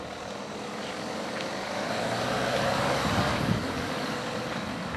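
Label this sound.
vehicle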